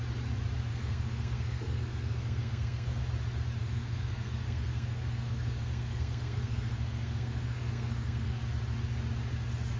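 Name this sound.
straight razor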